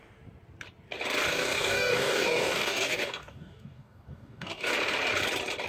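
A 49cc two-stroke scooter engine being cranked with the starter in two tries, the first about two seconds long and the second shorter, and it does not start. The owner puts the hard start down to the choke setting.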